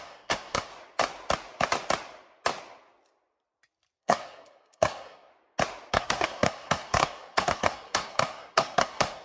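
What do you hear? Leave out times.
Rapid gunfire from several shooters firing at once on a timed firing line.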